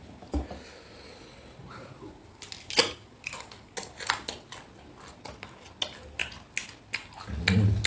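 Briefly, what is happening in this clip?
Close-miked crisp clicks and crunches of a raw green mango being peeled and bitten at the skin.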